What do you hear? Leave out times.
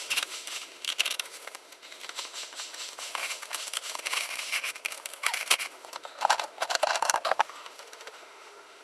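A scissor jack being hand-cranked under a car, its screw and crank squeaking and rattling in spells, with scattered clicks and knocks in between.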